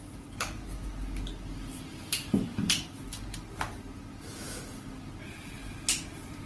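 Scattered small clicks and taps with a soft thump about two and a half seconds in, from objects being handled on a table in a small room.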